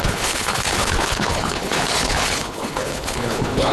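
Foam packing wrap rustling and crackling as it is pulled and peeled off a resin bar top. The sound is dense for about two and a half seconds, then eases.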